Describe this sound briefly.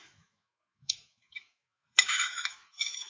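A person eating close to the microphone: wet chewing and lip-smacking in irregular short bursts with brief pauses between them.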